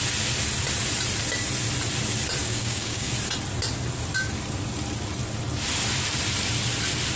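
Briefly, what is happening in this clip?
Garlic and shrimp sizzling in hot oil in a stainless steel wok as they are stir-fried, with a metal spatula clinking and scraping against the wok.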